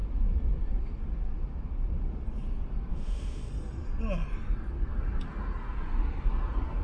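Car driving at expressway speed: a steady low rumble of tyre and wind noise. A brief hiss comes about three seconds in, and a short gliding tone just after four seconds.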